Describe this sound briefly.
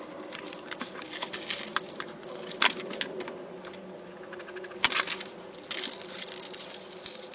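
Paper and hand tools being handled on a cutting mat: sheets of paper rustling, with irregular light clicks and taps as tools are picked up and set down.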